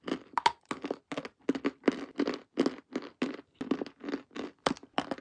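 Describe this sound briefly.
Close-miked chewing of dry clay chunks.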